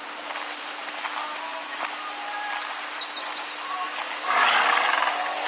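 Steady high-pitched chorus of insects, with faint short chirps scattered through it and a brief louder rushing noise about four and a half seconds in.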